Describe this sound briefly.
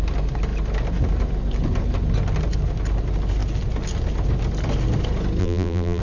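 Steady low rumble of a car idling, heard inside the cabin, with a few light clicks of a spoon against a bowl.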